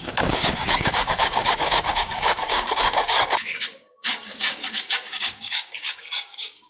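Raw giant taro (mankochu) corm being grated on a flat metal hand grater: rapid rhythmic rasping strokes, with a short break a little under three and a half seconds in before the strokes resume at about four a second.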